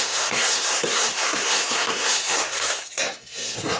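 A metal spatula stirring and scraping a thick, grainy adadiya mixture of roasted urad flour in a steel pot, with many small clicks of metal on steel. A sharper knock comes a little after three seconds, then the stirring briefly drops away.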